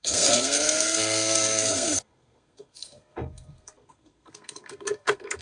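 Small electric blade coffee grinder running for about two seconds on whole beans. Its whine rises as the motor spins up, holds steady, then falls away as it is released. This is followed by scattered light clicks and taps as the grounds are tipped from the grinder's cup into a French press.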